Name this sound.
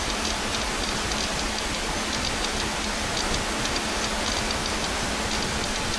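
clock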